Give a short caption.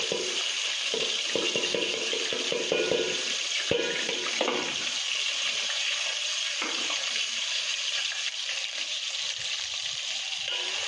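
Chopped tomatoes sizzling in hot oil in a metal pot, a steady frying hiss. A steel ladle stirs through them.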